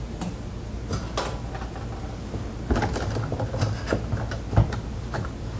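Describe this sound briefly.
Clicks and knocks of hard plastic as hands handle the Roborock robot vacuum's plastic housing.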